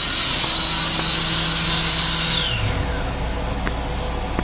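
Vacuum toilet in a railcar restroom flushing: a loud hiss with a high motor whine that holds, then winds down about two and a half seconds in. The train's steady low rumble continues underneath.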